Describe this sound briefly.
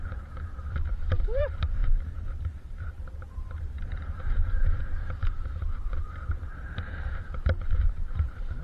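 Wide freeride skis (Ogso Spencer, 110 mm waist) sliding and scraping over wind-packed snow.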